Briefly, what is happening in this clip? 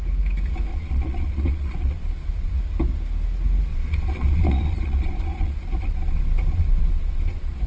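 Muffled low rumble of a Jeep crawling over slickrock, picked up by a camera mounted on its body.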